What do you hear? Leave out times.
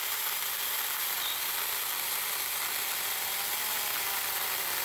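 Saker 20 V cordless mini chainsaw running steadily, its chain cutting through a tree stump at ground level.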